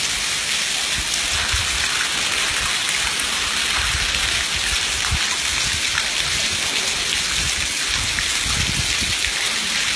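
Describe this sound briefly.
Heavy rain falling steadily, a dense even hiss, with water from a roof drainpipe spilling onto the ground and low rumbles now and then.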